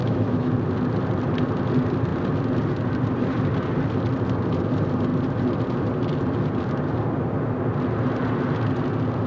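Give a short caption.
Car cabin noise while driving at speed: steady engine and tyre-on-road rumble with a constant low hum.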